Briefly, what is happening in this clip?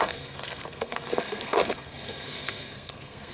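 Fishing tackle handled on a boat's fiberglass console: a run of irregular clicks and knocks.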